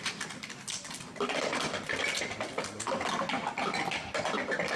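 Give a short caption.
A group of children knocking and tapping cups against the stage floor in a cup routine, a dense, uneven clatter of many small knocks.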